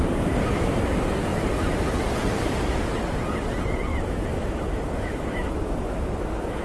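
Ocean surf breaking and foam washing in a steady, loud rush.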